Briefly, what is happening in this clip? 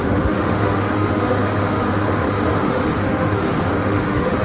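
Ultralight trike's engine running at a steady pitch, with wind rushing past the microphone.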